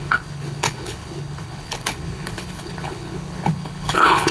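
Sharp metallic clicks and rattles from a Mossberg 590 Shockwave shotgun being taken apart by hand. A few single clicks come first, then a short clatter about three and a half seconds in and the loudest click near the end.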